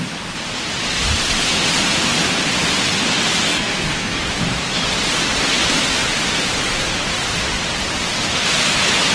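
Heavy rain and gusting wind of a violent storm: a steady hiss that swells and eases in waves, with a low thud about a second in.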